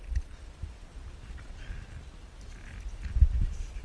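Low rumbling and thumps on a helmet-mounted camera's microphone as the climber moves on the rock, loudest about three and a half seconds in, with faint soft breath-like sounds in between.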